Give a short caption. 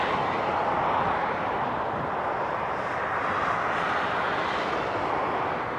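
Airbus A300-600ST Beluga's twin General Electric CF6-80C2 turbofans running as the jet rolls slowly along the runway: a steady rushing jet noise with gentle swells in level.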